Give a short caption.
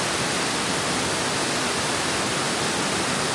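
Steady rushing noise of water flowing through a concrete dam or weir, even and unbroken.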